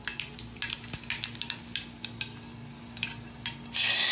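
Mustard seeds and dried chillies crackling in a pan of hot coconut oil, with scattered sharp pops. About four seconds in, a loud hiss begins as the hot tempering is poured into the chicken curry and sizzles.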